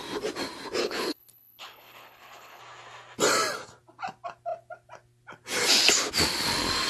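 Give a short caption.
Two cockatiels hissing at each other in an aggressive standoff.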